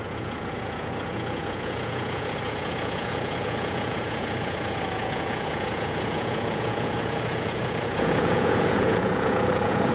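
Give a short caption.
Heavy truck's diesel engine running steadily and slowly growing louder.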